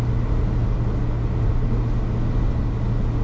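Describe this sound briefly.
Steady road and engine noise heard from inside a car's cabin while driving at highway speed on a wet, slushy road, with a constant low hum underneath.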